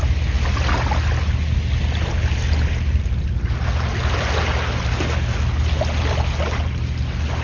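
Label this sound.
ocean waves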